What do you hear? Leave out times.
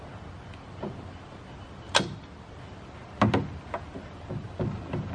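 Knocks, clunks and sharp clacks of a backpack leaf blower being handled and set into a metal trailer-mounted blower rack.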